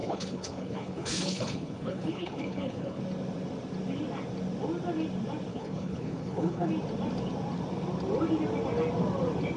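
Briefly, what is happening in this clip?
City bus running, heard from inside the cabin as a steady low drone.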